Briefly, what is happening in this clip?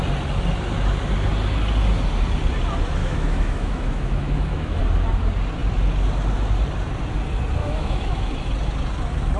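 Road traffic on a busy city street: cars driving past close by.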